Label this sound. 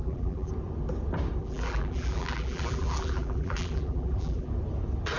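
kitchen handling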